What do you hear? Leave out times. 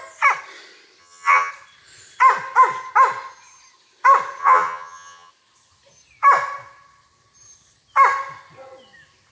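Young cur dog tree-barking at a squirrel he has spotted in the trees: sharp single barks and quick runs of two or three.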